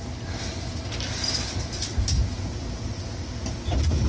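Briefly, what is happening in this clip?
Seibu 2000 series electric train running, heard from inside the car: a steady low rumble of wheels on the rails.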